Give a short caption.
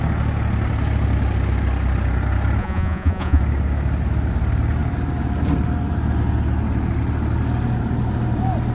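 Diesel tractor engine labouring under load as it drags a loaded thresher through deep mud, its low drone changing pitch a few times as the revs rise and fall.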